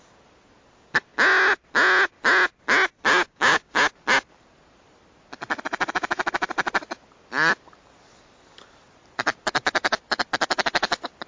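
Loud duck quacking: a run of about nine quacks that get shorter and quicker, then fast chattering runs with a single quack between them.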